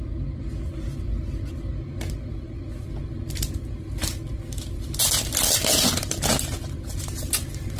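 Thin plastic card sleeves crinkling loudly for about two seconds, a little past the middle, as a sleeve is pulled out to hold a card, with a few light handling clicks before and after.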